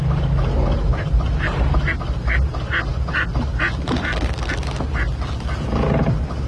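Ducks quacking, a quick run of short calls, a few a second, over the low steady hum of a boat engine running at idle.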